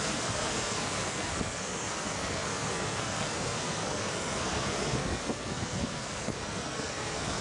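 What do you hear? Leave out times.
Ferry running under way: a steady low engine hum over water noise.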